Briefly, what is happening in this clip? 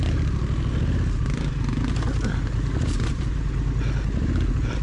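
Honda Africa Twin CRF1100 DCT's 1084 cc parallel-twin engine running while the bike is ridden off road.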